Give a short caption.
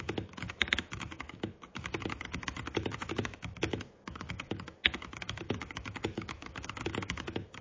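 Akko PC75B+ mechanical keyboard being typed on at about 80 words a minute, producing a dense run of keystrokes. The letter keys are stock Akko CS Jelly Pink linear switches and the modifiers are lubed Glorious Panda tactile switches.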